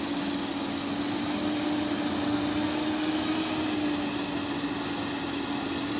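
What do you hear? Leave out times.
A 4x4 pickup's engine running hard under load as it drives through deep mud.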